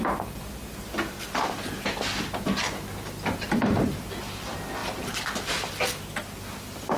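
Irregular light knocks and clicks, with one heavier, deeper thump about four seconds in.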